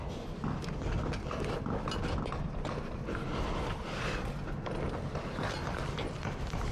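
Hands and boots knocking and scraping on the rungs of a rusty steel ladder while climbing down it, in irregular knocks and clicks over a low steady rumble.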